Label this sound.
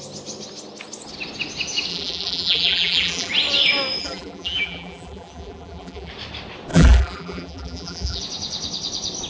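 air rifle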